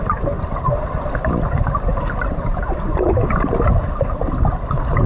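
Muffled underwater noise picked up by a submerged GoPro: water moving and rumbling, with scattered small ticks and pops.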